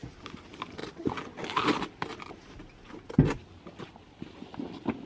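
Saddling a horse: scattered clinks, creaks and rustles of leather tack and buckles being handled, with footsteps shifting on gravel and one louder thump about three seconds in.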